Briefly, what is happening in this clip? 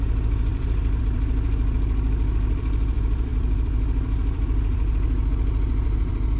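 Caterpillar D11 bulldozer's diesel engine running steadily while the dozer digs and pushes dirt.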